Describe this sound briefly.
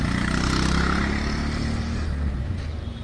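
Street traffic noise from a road alongside.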